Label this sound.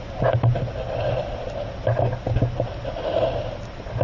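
handling noise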